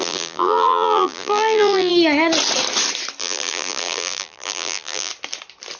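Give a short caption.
Clear plastic bag of toy building bricks being handled: a run of short crackles and clicks from the plastic film.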